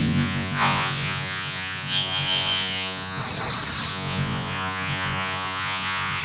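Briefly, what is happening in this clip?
Steady, high-pitched insect chorus of crickets or cicadas.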